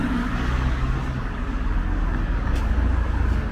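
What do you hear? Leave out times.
Urban street traffic.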